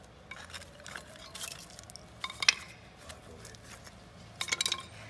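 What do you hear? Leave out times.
Crumbled plaster and mortar being picked and pulled loose by a gloved hand, with small pieces scraping and clinking.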